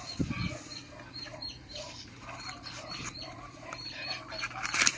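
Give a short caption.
Cardboard boxes handled on a table.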